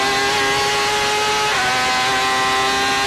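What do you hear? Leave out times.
Ferrari 412 T2's 3.0-litre V12 Formula One engine at racing speed, heard from the onboard camera.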